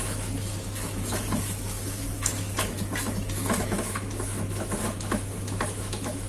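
Silicone spatula stirring squid pieces in tomato sauce in the metal pot of an electric multicooker, with light irregular taps and scrapes against the pot over a low steady hum.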